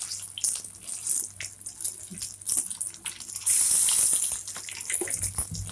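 Batter-coated apple rings sizzling and crackling in hot oil in a frying pan. A little over three and a half seconds in, another battered ring is dropped into the oil and the sizzle flares into a loud hiss for about a second.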